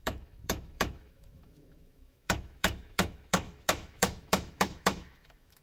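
Hammer driving thin nails into wooden cladding boards: three blows, a pause of about a second and a half, then a quicker run of about nine blows at roughly three a second.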